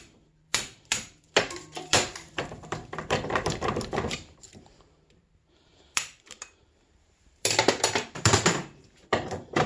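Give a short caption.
Sharp metal-on-metal knocks and clinks, irregular and sometimes in quick rattling runs, as a screwdriver and pry bar are driven into and lever apart the steel laminations of a small transformer clamped in a bench vise.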